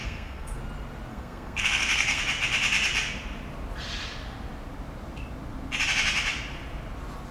Berlin Bürknerstr., backyard window - magpies chatting
a bunch of young magpies make a fuss in the trees.
friendly late summer friday afternoon
(PCM D50)
Berlin, Germany, 18 September 2012, ~17:00